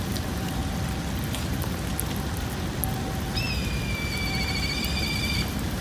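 A raccoon dog's single high, steady whining call, about two seconds long, beginning a little past halfway. It sits over a steady hiss with scattered drip-like ticks, like light rain.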